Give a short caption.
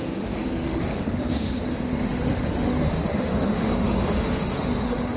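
Departing locomotive-hauled passenger train's carriages rolling slowly past over points, with a low rumble. Wheels squeal thinly now and then on the curving track, and there are a few sharp clacks over the rail joints and crossings.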